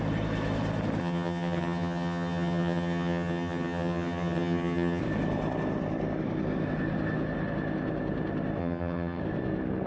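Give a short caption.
Firefighting helicopter hovering low with its water bucket slung beneath, a steady rotor beat under a thin engine whine.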